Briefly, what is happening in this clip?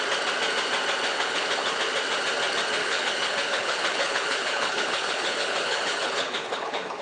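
Electric starter cranking a Briggs & Stratton 20 HP twin-cylinder engine over without it firing, a steady whine with an even, rapid pulse, during a compression test on a cylinder suspected of low compression.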